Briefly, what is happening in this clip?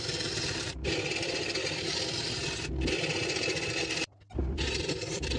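A gouge cutting into a spinning bowl of green, spalted ash on a wood lathe, a loud scraping hiss of the tool peeling off shavings.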